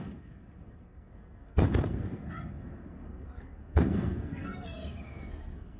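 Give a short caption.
Consumer firework artillery shells going off.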